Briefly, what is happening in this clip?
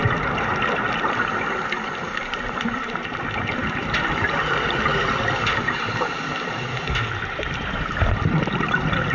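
Underwater ambience from a scuba dive: a steady hiss and low rumble of water against the camera.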